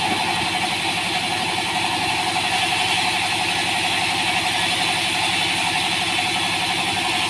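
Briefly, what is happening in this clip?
Vertical band saw mill running steadily, its blade cutting through small green logs as they are fed through. The drive machinery makes a steady engine-like drone that continues throughout.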